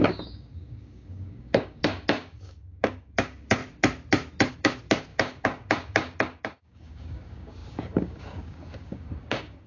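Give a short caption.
Steel hammer driving small nails into the vinyl-covered edge of a table frame.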